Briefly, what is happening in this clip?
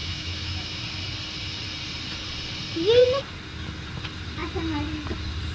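A few short pitched vocal calls.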